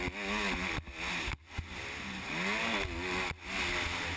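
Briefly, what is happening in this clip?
Motocross bike engine recorded on board, revving up and falling back over and over as the throttle is opened and shut around the track. Heavy wind rumble on the microphone runs under it, with sharp knocks scattered throughout.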